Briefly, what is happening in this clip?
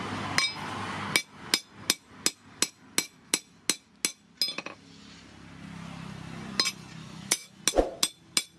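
A hand hammer strikes a steel axe head, forged from a car leaf spring, on a post anvil.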